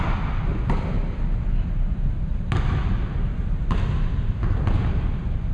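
A basketball being dribbled on a hardwood gym floor, with about five bounces at uneven spacing.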